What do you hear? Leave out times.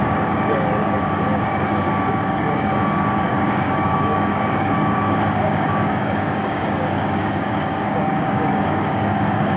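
Heavy machinery running steadily, a continuous engine drone at an even level, with indistinct voices under it.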